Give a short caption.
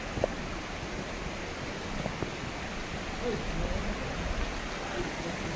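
Shallow rocky stream running over stones: a steady rush of water, with a few low thumps.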